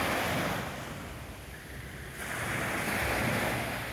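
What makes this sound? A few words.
ocean waves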